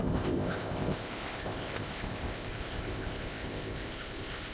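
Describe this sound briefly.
Heavy, steady downpour of rain with low rumbles of thunder.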